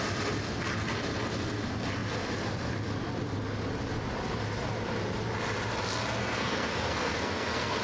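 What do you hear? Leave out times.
A pack of dirt-track stock cars running laps together, many engines at once. Their pitches rise and fall as cars pass and throttle on and off through the turns, in a loud, unbroken, steady din.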